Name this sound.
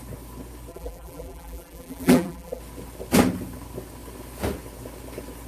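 knock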